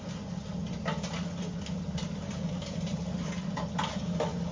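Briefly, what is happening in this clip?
An engine running steadily.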